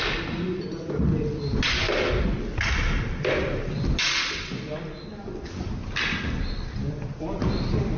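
Steel backswords clashing in a bout: about seven sharp blade strikes in irregular quick exchanges, the loudest about one and a half, two and a half and four seconds in, each with a brief ring and echo of a large hall.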